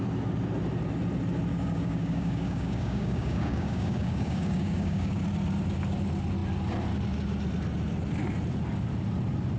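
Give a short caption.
Race car engines running at low revs as dirt modified race cars and a stock car drive slowly past one after another, a steady deep engine note with no hard revving.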